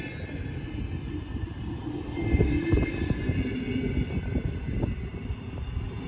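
Train passing through a station: a steady rumble of wheels on track, with a few sharp knocks, the loudest about two and a half seconds in.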